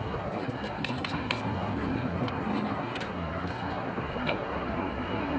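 A plastic spoon stirring a wet glue mixture in a plastic bowl, giving a handful of light clicks and scrapes over a steady low background rumble.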